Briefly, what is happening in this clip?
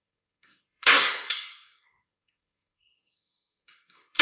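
Staple gun driving staples into the screen door's wooden frame.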